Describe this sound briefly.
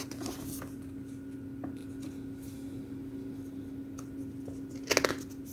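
Pages of a paper CD lyrics booklet being turned by hand: short papery rustles and flaps.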